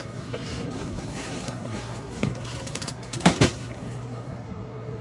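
Cardboard model-kit boxes being handled over a steady low room hum: a soft click, then two quick knocks about three and a half seconds in.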